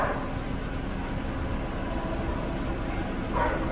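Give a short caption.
A dog barking in three short runs of three or four barks each, over a steady background hum.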